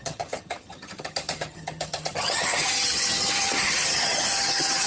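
A run of quick clicks, then about two and a half seconds in a wet-and-dry canister vacuum cleaner's motor starts up and runs steadily with a hissing whine.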